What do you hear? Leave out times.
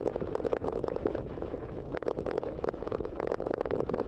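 Bicycle tyres rolling over a packed dirt and gravel path: a steady low rumble with many small irregular clicks and rattles.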